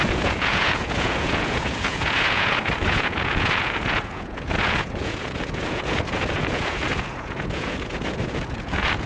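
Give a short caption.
Wind buffeting the microphone of a camera on a moving car, in uneven gusts, over the car's steady road and driving noise.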